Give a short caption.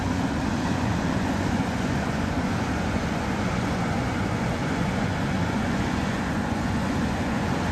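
New Holland CX8.90 combine harvester running steadily while harvesting wheat: its engine and threshing machinery make a continuous, even mechanical noise with a low hum underneath.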